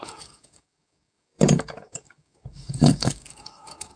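Two short bursts of clicks and knocks from small hand tools being handled at a watchmaker's bench, about one and a half seconds in and again near three seconds, the second one longer.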